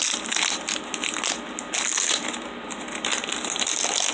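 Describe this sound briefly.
A printed plastic nougat-bar wrapper crinkling in irregular bursts as it is worked open, with a couple of short pauses.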